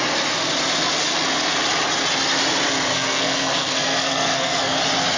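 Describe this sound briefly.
Claas Jaguar forage harvester chopping grass, its large diesel engine and chopper drum running with a steady heavy drone, alongside a tractor pulling the silage trailer.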